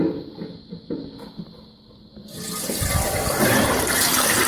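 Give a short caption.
Repeated clicks and knocks of a toilet cistern's plastic push-button and lid being pressed and worked by hand, as the flush sticks.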